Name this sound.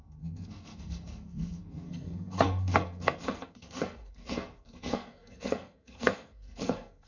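knife chopping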